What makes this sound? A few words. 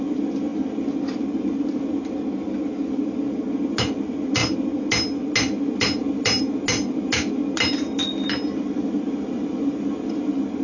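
hammer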